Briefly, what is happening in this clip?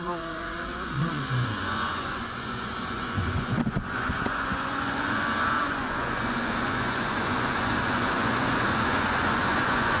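Motorcycle engine pulling away and gathering speed on the road.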